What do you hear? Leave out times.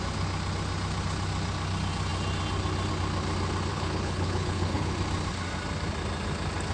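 JCB backhoe loader's diesel engine running steadily as it works the backhoe arm.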